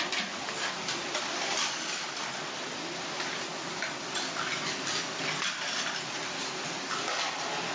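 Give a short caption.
Perforated metal skimmer knocking and scraping against an aluminium pot as a large triton's trumpet conch shell is lifted out of its water, with water splashing and pouring off.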